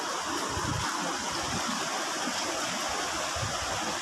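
Steady rush of a shallow, rocky river flowing over stones, with a few low thumps about a second in and near the end.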